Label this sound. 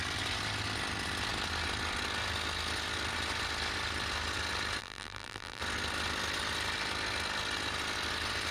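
hedge trimmer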